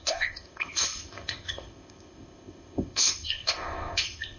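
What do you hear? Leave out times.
Budgerigars chattering: a quick, uneven run of high chirps, clicks and warbles.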